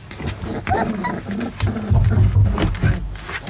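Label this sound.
puppy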